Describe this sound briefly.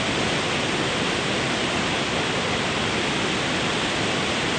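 Waterfall spilling over rock into a pool: a steady, even rush of falling water.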